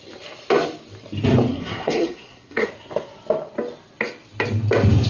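Wooden spatula stirring chopped onion, capsicum and garlic in a non-stick frying pan: irregular scrapes and knocks of the spatula against the pan, about one every half second to a second.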